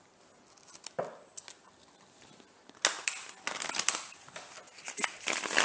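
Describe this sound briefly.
A deck of tarot cards being shuffled by hand: several bursts of cards sliding and flapping against each other.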